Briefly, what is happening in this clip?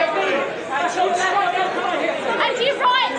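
Overlapping chatter of several people talking at once in a large hall, with no one voice standing clear.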